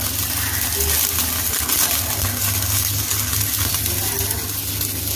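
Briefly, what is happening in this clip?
Chicken pieces sizzling faintly on a wire grill rack over a gas burner flame, over a low steady hum.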